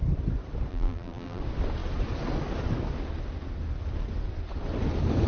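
Wind buffeting the microphone over small waves lapping at the shore, with a wave washing in louder near the end.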